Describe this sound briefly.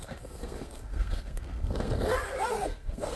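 Zipper on a Fishcat pontoon's outer cover being pulled closed over the newly installed bladder, in two runs.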